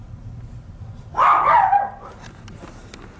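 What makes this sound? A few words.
dog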